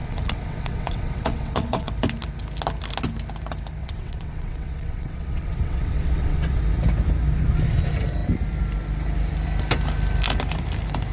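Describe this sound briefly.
A car's engine running low as its tyre rolls over a row of plastic clothes pegs, which crack and snap in clusters of sharp clicks.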